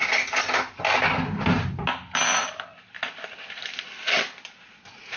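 A plastic snack pouch of freeze-dried marshmallows being handled and pulled open, crinkling, with many short sharp clicks and light clinks, busiest in the first half and sparser later.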